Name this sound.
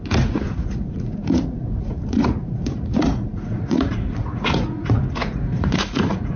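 slime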